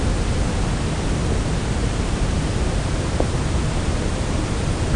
Soundscapes > Indoors
Ambience Indoor QuietRoomTone
Record - zoom-h1n
ambient, atmosphere, background, field-recording, indoor, low-noise, quiet, room-tone, silence, soundscape, subtle